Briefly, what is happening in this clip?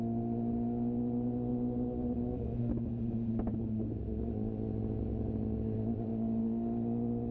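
BMW S1000RR inline-four exhaust note, heard from the rider's seat while cruising.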